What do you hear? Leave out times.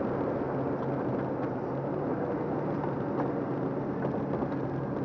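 Cab of a 2014 DAF LF55 220 manual diesel truck on the move: a steady engine note with road and tyre noise.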